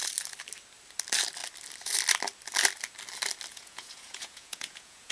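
Foil wrapper of a trading-card pack being torn open and crinkled by hand: a string of irregular crackles and rips, loudest in the middle, with a last short crackle near the end.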